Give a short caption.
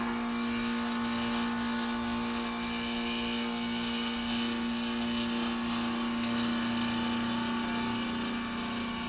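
2003 AirEase Concept 1000 heat pump outdoor unit running through a defrost cycle.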